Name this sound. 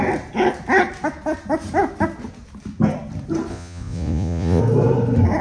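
puppy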